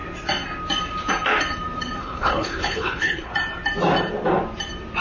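Cutlery and dishes clinking at a meal table: a dozen or so short, sharp taps scattered irregularly over a low background hum of the room.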